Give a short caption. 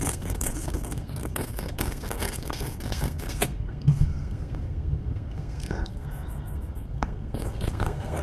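Close-miked wet licking and sucking on a swirled twist lollipop.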